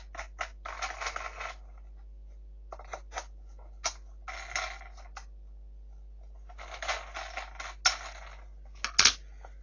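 Plastic Samsung vacuum floor brush being handled and turned over. A run of light clicks, then several short scraping rubs, and one sharp click near the end.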